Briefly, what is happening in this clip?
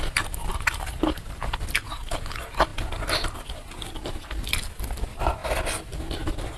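Close-miked mouth sounds of a person eating rice, fried salted fish, prawns and leunca by hand: wet chewing with many irregular crunches and clicks.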